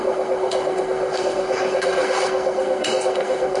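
A scraper drawn across the top of a filled chocolate mould to seal the cavities, giving a few short scrapes and light clicks, over the steady, fast-pulsing hum of a chocolate tempering machine.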